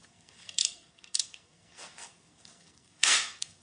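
Socket wrench with an extension on a 12 mm 12-point bolt inside the coolant jacket of a Subaru EJ25 engine block: a few light clicks, then one loud, sharp crack about three seconds in as the bolt breaks loose, and a short click near the end.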